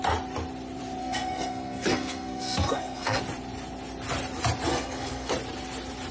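A thin wooden stick poked under the bottom of a white cabinet, knocking and scraping against the wooden floor and the cabinet edge: a string of sharp, irregular knocks over a steady low hum.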